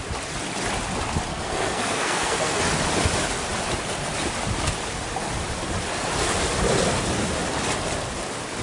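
Lake Superior waves washing against the rocky bedrock shore, with gusty wind buffeting the microphone. There is a short thump just after the start, and the sound cuts off abruptly near the end.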